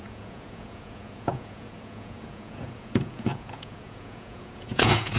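Spring-loaded desoldering pump (solder sucker) firing once about five seconds in: a sharp snap as the plunger releases and sucks molten solder off a through-hole pin, followed by a few small rattling clicks. A few faint clicks come before it.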